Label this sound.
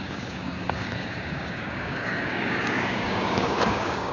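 vehicle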